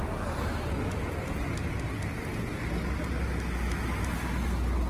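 City street traffic: cars driving past, with a low rumble that swells in the second half as a vehicle goes by.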